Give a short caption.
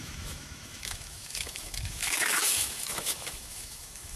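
Asian elephant feeding on banana plant stalks and leaves with its trunk: soft rustles and small crackles.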